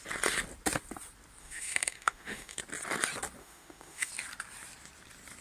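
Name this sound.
paper pages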